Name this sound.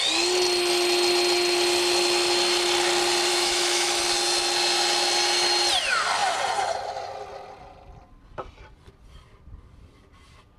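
miter saw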